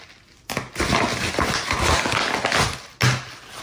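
Crinkling and rustling of a yellow padded mailer being handled, with a sharper knock about three seconds in.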